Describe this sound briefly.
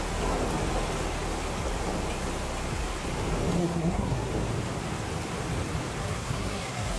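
Heavy rain pouring steadily.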